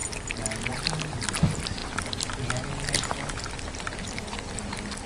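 Siberian husky puppies eating from a metal bowl: irregular crunches, clicks and rattles of food against the bowl.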